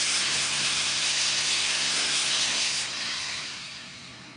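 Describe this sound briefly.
Handheld power tool running at full speed with a steady motor whine.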